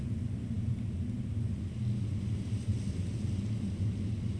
Vyzuoneles, Lithuania, wind on wires
Windy day, low hum of high voltage wires
Utenos apskritis, Lietuva, 3 May 2022